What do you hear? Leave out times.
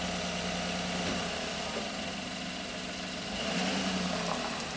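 Chevrolet Silverado pickup engine idling steadily.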